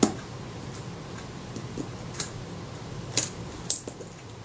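Small, sharp metal clicks, four or five spread over a few seconds, from a Kodak Retina IIIc's Synchro-Compur leaf shutter and a jeweller's screwdriver as the shutter is cocked by hand.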